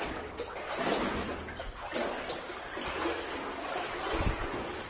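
Wading through water: water sloshing and splashing around the legs with each stride, swelling and fading about once a second.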